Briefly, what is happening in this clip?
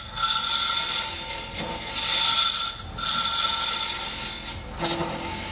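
Wood lathe spinning a wooden pen holder blank while a hand-held turning tool cuts it: a scraping, hissing cut with a wavering whine.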